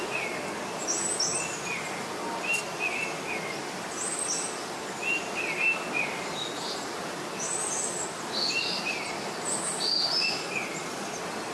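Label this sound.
bird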